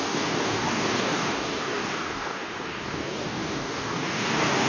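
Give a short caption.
Gentle surf breaking on a sandy beach.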